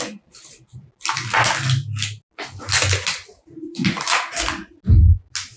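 Packaging being handled: a small cardboard watch box and its insert rustling and scraping in several short, irregular bursts as it is repacked, with a dull bump a little after five seconds in.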